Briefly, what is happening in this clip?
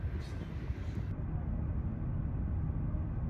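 Double-stack container freight train rolling past, a steady rumble of the wagons on the rails.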